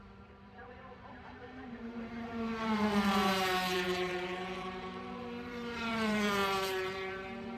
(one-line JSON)
{"title": "Donington Park Circuit, Derby, United Kingdom - british motorcycle grand prix 2005 ... 125 ...", "date": "2005-08-22 09:00:00", "description": "british motorcycle grand prix 2005 ... 125 qualifying ... one point stereo mic to mini disk ...", "latitude": "52.83", "longitude": "-1.38", "altitude": "94", "timezone": "Europe/London"}